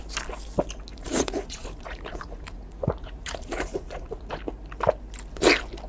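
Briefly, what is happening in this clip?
Close-miked biting and chewing of a large Chinese blood sausage: wet mouth sounds at irregular intervals.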